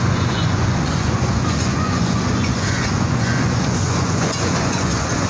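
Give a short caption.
Egg ghotala cooking on a large iron tawa: a steady sizzle with a metal spatula scraping and chopping on the griddle, over a continuous low rumble.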